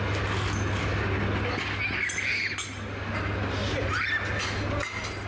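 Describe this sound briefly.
Scattered metal clinks and clanks of steel railing and floor parts of a fairground ride being taken apart, with a few short high squeaks.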